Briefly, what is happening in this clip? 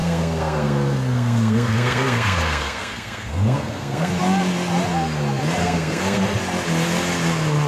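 A rally car's engine revving hard.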